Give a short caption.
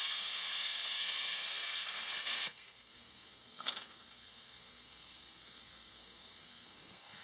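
Hand-held plasma cutter's arc cutting a circle through steel plate.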